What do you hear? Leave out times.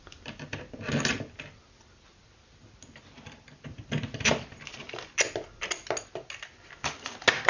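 Small steel M4 bolts clinking and clicking as they are handled and slid through holes in a 3D-printed clamp part.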